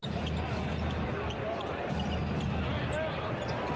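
Arena game sound from an NBA game: a steady crowd hubbub with a basketball bouncing on the hardwood court. The sound cuts out for an instant about a quarter second in, at an edit.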